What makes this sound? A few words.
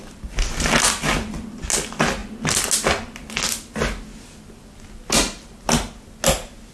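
slime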